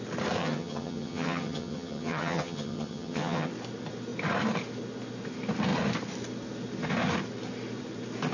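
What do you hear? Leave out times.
Hand-twisted pineapple corer-slicer cutting down through a fresh pineapple.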